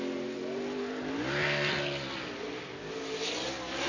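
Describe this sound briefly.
NASCAR stock cars' V8 engines running hard at full throttle. The engine note repeatedly climbs as they accelerate and falls as they lift or shift.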